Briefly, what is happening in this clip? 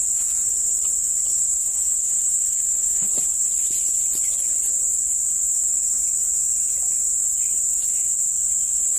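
Insects droning steadily at one high pitch, with a few faint clicks.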